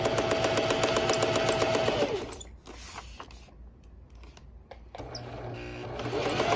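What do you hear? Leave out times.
Electric sewing machine running unthreaded, its needle punching rapidly through a sheet of paper over a steady motor hum.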